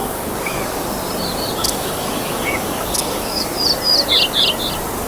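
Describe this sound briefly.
Small songbirds singing: repeated series of short, high chirps and trills, over a steady low background hiss.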